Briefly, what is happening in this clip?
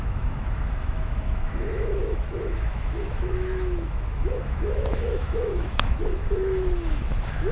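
Wood pigeon cooing: about three repeated phrases of about five low notes, each phrase ending on a longer falling note. Faint small-bird chirps behind it.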